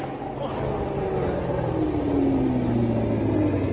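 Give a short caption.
Several muscle cars accelerating hard away one after another, their engines revving with pitch climbing through each pull.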